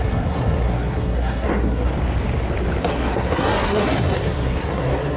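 Choppy harbour waves lapping against a breakwater, with wind rumbling on the microphone; a wave splashes against the edge about three and a half seconds in.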